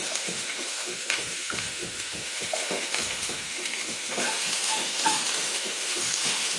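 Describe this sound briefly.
Potato wedges, carrot, capsicum and onion sizzling in oil in a non-stick frying pan, with a steady hiss.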